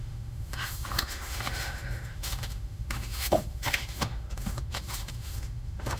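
Paper index cards being slid, gathered and laid down on a tabletop: a few soft, irregular rustles and taps.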